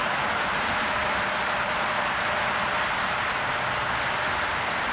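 Steady, loud rushing roar of jet airliner engines mixed with highway traffic, with a faint steady whine underneath that fades out about halfway through.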